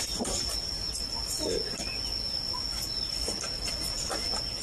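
Knife slicing through a fresh bamboo shoot: a few quick sharp cuts right at the start, then only scattered faint knocks. A faint steady high-pitched tone runs underneath.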